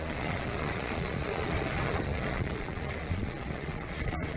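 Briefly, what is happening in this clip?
Hurricane-force wind with driving rain blasting the microphone.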